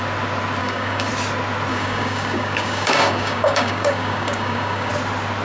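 A steady background hum, then a frying pan clattering once loudly and knocking three more times, lighter, against the plate as it is tipped to slide fried onions off.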